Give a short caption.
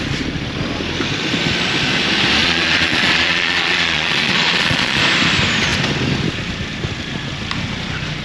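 Two-door Ford Bronco's engine running as it reverses out of deep snow after being high-centred.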